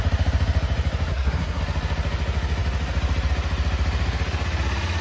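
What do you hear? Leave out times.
Honda CRF250L's liquid-cooled single-cylinder four-stroke engine idling steadily.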